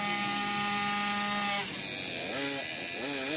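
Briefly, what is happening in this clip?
Scooter engine held at high, steady revs during a stationary burnout, its rear tyre spinning on the asphalt.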